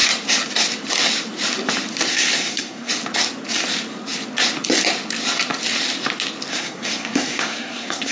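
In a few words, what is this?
spatula stirring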